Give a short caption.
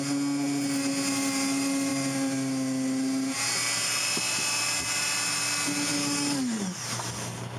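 Dremel rotary tool running with a grinding stone, grinding down the open end of a soldering tip.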